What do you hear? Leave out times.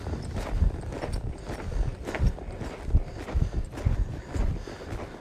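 Hoofbeats of a horse loping on a soft dirt arena, an even run of muffled thuds.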